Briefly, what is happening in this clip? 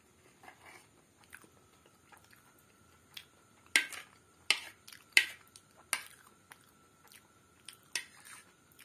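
Close-up eating sounds: a metal spoon clinking and scraping on a plate while scooping pasta, with chewing and mouth sounds in between.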